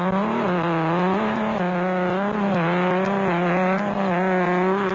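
Engine of an off-road racing Nissan Hardbody pickup at high revs, its pitch dipping and rising repeatedly as the throttle is worked through the corners, then climbing near the end.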